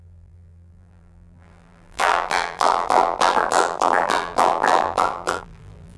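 One person clapping hands about a dozen times, a little over three claps a second. The clapping starts about two seconds in and stops suddenly after about three and a half seconds.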